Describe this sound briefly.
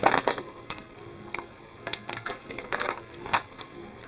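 Plastic food bags crinkling and rustling in irregular bursts of sharp crackles as a ferret noses and digs into them.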